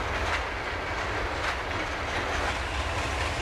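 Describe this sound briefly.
Minnesota Commercial diesel locomotive passing close under heavy throttle, its engine running with a deep steady sound. The freight cars behind it roll by with the wheels clicking over rail joints.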